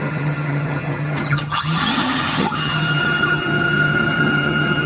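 CNC router spindle running at about 20,000 rpm with a steady whine, over the rush of a dust-extraction vacuum. About two seconds in the sound breaks briefly with sliding pitches as the machine's axes move, then the steady whine resumes.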